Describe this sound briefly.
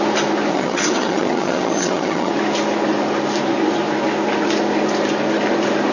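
Hot wort draining and dripping from the lifted Grainfather grain basket through the grain bed into the kettle below, a steady trickling and splashing over a steady hum, with occasional light clinks.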